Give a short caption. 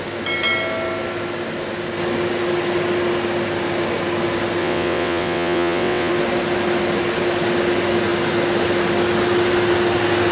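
Diesel engine of a loaded Hino 500 truck labouring up a steep, wet hairpin climb, its drone growing louder as the truck comes closer and passes.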